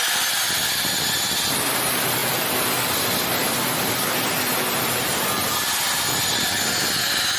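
Polymak PM180CS 7-inch (180 mm), 1500 W abrasive cut-off saw switched on, its motor whining up to speed at once, then the abrasive wheel grinding through a metal pipe with a harsh, loud hiss that covers the whine. Near the end the high whine comes back as the cut is through, then starts to fall as the motor winds down.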